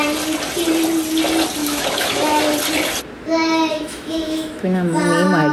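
Kitchen tap running into a steel plate in a stainless-steel sink while hands wash in it; the water stops about two and a half seconds in. A voice sings held notes over it throughout, louder near the end.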